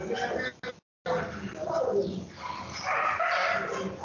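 A dog barking, carried over online-meeting audio. The sound cuts out completely for a moment about a second in.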